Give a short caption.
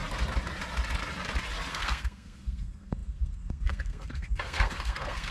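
Water splashing in a small swimming pool.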